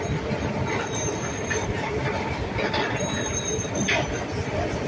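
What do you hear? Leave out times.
Heavy demolition machinery working: a steady rumble with faint, high metal-on-metal squeals.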